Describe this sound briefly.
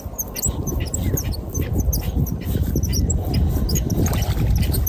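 Wind and water noise on choppy open water, a fluctuating low rumble, with many short high-pitched chirps scattered through it.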